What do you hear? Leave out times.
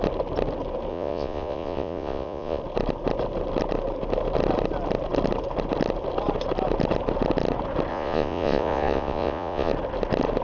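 Something loose rattling inside a bike-mounted GoPro Hero3 housing while riding a dirt trail.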